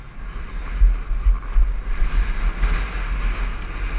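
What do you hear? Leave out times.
SSR150 pit bike's single-cylinder four-stroke engine being ridden on dirt, heard from a helmet-mounted camera with wind rumbling on the microphone.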